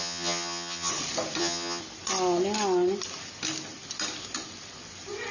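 Perforated metal spatula stirring thick snail curry in a metal kadai, scraping and clicking against the pan over a simmering sizzle. A brief wavering tone comes just before midway.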